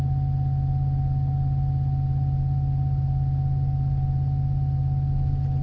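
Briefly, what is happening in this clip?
Inside the cabin of a 2003 Chevy Tahoe with its 5.3-litre V8 pulling steadily up a hill: a steady low engine and exhaust drone with road rumble. A thin, steady high tone sits over it.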